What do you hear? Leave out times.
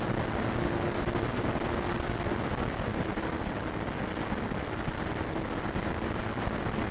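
Electric motor and propeller of a FlyZone Cessna 182 radio-controlled model plane in flight, heard from a camera on board under steady wind rush, with a low hum that wavers a little in pitch.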